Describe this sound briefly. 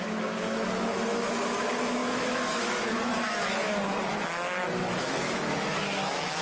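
A pack of IMCA Sport Compact race cars, four-cylinder front-wheel-drive compacts, running hard on a dirt oval on a restart.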